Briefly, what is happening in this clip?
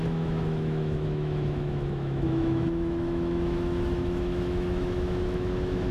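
Suzuki Hayabusa's inline-four engine on the move, with wind noise.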